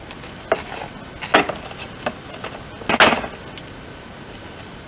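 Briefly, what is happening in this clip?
A few irregular sharp knocks and scrapes from hands working inside a VW Golf IV front wheel arch, clearing packed sand.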